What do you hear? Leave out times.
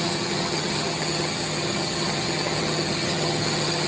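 Tatra truck-trial truck's diesel engine pulling under load as the truck crawls across a steep slope.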